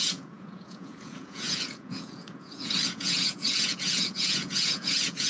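A linear rail's ball-bearing carriage being slid back and forth along its steel rail, each stroke a short rasp: a couple of strokes at first, then a fast, even run of about three a second from about halfway. The carriage is being worked in mineral spirits to flush out its shipping grease until it moves freely.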